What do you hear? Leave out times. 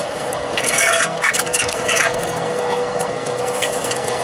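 Stick-welding arc crackling and sizzling steadily as the electrode lays beads on thin steel square tube, with a steady hum underneath.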